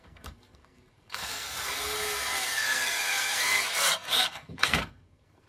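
Power drill driving a screw into a wooden board: one long run of about three seconds starting just over a second in, then two or three short spurts of the drill.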